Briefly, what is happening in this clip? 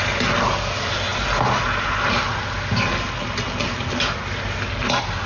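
Chopped chicken with spices sizzling in a pot as it is stirred, with a few sharp knocks of the spoon against the pot.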